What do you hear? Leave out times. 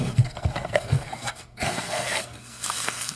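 Objects being handled and unpacked.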